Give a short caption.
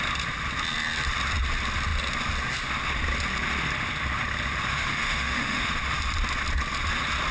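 Dirt bike engine running while riding a trail, with wind noise.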